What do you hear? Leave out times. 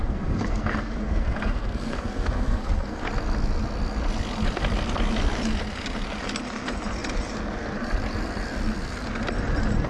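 Mountain bike riding a rough trail: tyre noise and the bike's rattle, with wind rumbling on the microphone.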